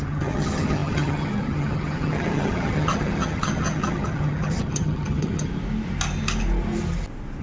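A steady low rumble like a running engine, which stops suddenly near the end, with scattered sharp metallic clicks as the bicycle's screw-on freewheel and hub are turned by hand in the second half.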